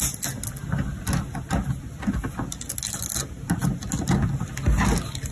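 Plastic pony beads of a beaded kandi cuff clicking against each other as they are handled and pulled tight on fishing line: faint, irregular small clicks, busiest about three seconds in.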